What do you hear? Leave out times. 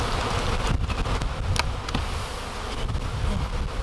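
A large honey bee colony buzzing loudly, thousands of bees stirred up around their comb in a freshly split-open tree limb. Irregular bursts of low rumble come and go under the buzz.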